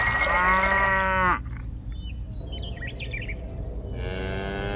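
A cow mooing: one loud long call lasting about a second and a half, then a second long moo near the end.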